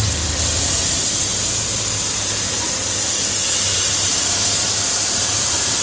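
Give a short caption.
Ghee sizzling steadily in a pan as sugared banana slices fry over a medium gas flame.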